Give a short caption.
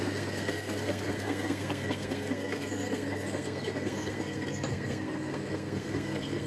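Caterpillar D6E crawler tractor's diesel engine running steadily under load as it pulls a reversible two-furrow plough through stubble.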